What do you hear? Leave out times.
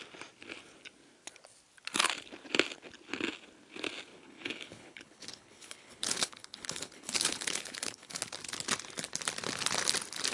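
Close-miked crunching and chewing of hard pretzels, in bursts of sharp crackly bites and chews with short quieter pauses.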